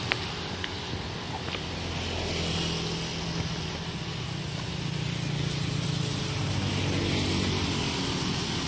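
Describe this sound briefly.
Scooters and small motorcycles passing along a wide road.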